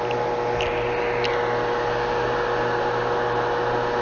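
Steady electrical hum with one constant tone over faint room noise, with a few faint ticks in the first second and a half.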